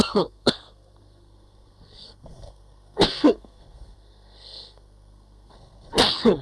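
A person sneezing loudly three times, about three seconds apart.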